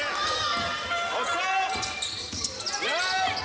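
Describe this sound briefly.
Basketball game in a gymnasium: sneakers squeaking over and over on the hardwood court as players run and cut, a ball being dribbled, and voices from players and spectators.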